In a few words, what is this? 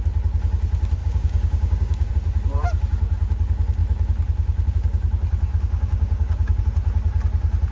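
goose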